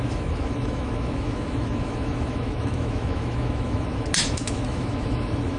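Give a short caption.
Side cutters snipping the shanks off small bronze tacks, a sharp metallic click with each cut.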